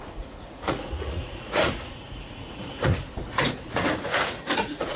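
Putty knife scraping and knocking at old caulk around an overhead hatch frame: a string of short, sharp scrapes, a few at first, then coming faster from about three seconds in.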